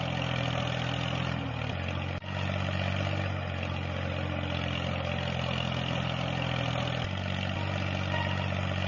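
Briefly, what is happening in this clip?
Tractor engine running with a steady low drone.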